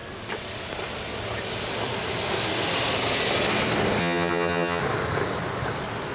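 A vehicle passing close by: its noise swells to a peak around the middle and fades away.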